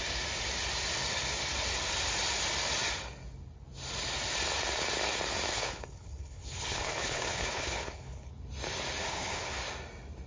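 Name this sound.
hiss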